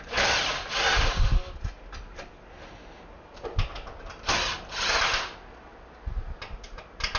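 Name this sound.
drill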